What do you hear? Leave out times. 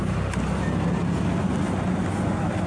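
Steady low hum of a motor vehicle engine running, with traffic noise from the road.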